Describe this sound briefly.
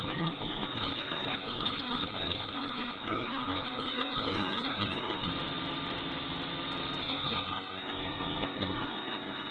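Quadcopter's brushless electric motors and propellers whining steadily, heard from a camera mounted on the craft.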